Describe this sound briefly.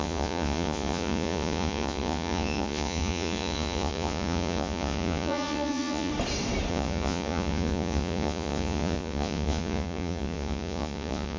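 Tejas Rajdhani Express passenger train passing along the platform.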